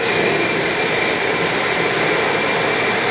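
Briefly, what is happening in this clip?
Paint spray gun spraying shellac-base primer: a steady hiss of air and atomised primer over the constant whine of its air supply. The hiss drops out briefly a few times as the trigger is let off between passes, while the whine runs on.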